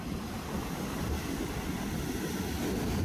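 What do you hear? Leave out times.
Ocean surf breaking and washing up on a sandy beach, with a heavy low rumble of wind buffeting the microphone.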